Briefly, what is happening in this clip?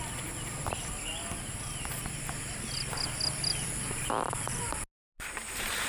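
A steady high insect trill with a few short bird chirps.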